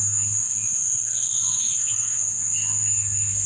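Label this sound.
insects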